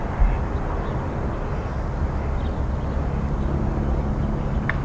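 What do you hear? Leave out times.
Ducks and other waterbirds calling on a lake, with quacking among them.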